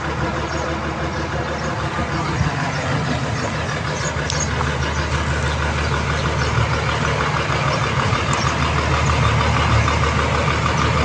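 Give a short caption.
Vehicle engine running with steady road noise, a low hum that stays even throughout.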